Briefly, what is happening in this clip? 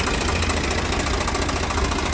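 Swaraj 744FE tractor's three-cylinder, 3136 cc direct-injection diesel engine running steadily, heard up close in the engine bay.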